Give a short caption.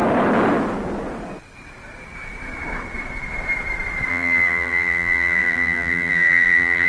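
Turbojet whine of a de Havilland Comet jet airliner flying past, its pitch gliding down slowly as it passes.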